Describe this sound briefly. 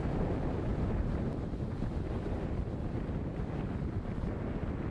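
Wind buffeting the microphone.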